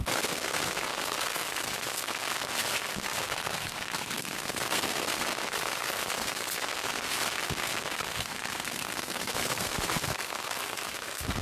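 Rain falling on moorland grass and a small pool: a dense hiss of drops with many separate fine ticks. Wind buffets the microphone with a low rumble at the very start and again near the end.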